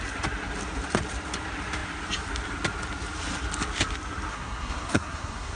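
Hand tools and hands digging into dry, hard soil: a few scattered sharp knocks and scrapes of a spade and hoe breaking clods, over a low steady rumble.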